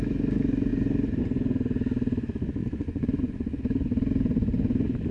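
Off-road motorcycle engine running at low speed, heard up close on the rider's own bike. The throttle eases off and picks up again about halfway through and near the end.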